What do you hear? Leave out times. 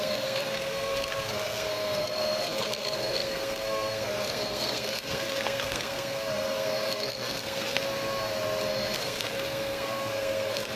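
Upright vacuum cleaner running on carpet and crunching up debris.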